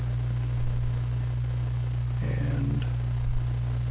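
Steady low electrical hum in the recording, with a short vocal sound about two and a half seconds in and a click about a second in.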